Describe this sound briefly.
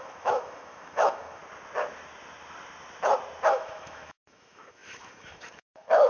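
Karelian Bear Dog barking repeatedly in short, sharp barks.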